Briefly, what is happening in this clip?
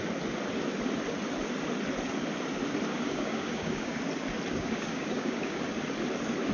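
Small moorland stream running steadily over rocks and shallow riffles.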